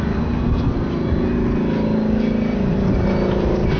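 A motor vehicle's engine running as it passes along the road, over steady street and traffic noise.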